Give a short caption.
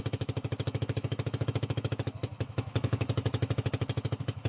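Small boat engine running steadily with a rapid, even pulse.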